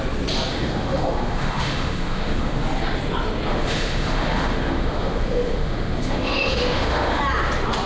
Taoyuan City Government, Taiwan - Walking in the city hall
Walking in the city hall, Take the elevator